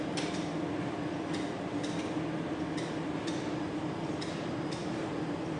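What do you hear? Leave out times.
Bobst PCR930 carton folder-gluer running steadily.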